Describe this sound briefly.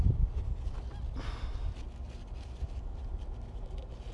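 Low wind rumble on the microphone with scattered knocks, rubbing and a sharp click from handling, as a paper towel is worked around an outboard engine's open spark plug hole.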